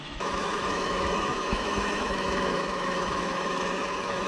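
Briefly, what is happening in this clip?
Scale RC off-road truck's electric motor and gearbox whining steadily over rough crunching from the tyres on the ground.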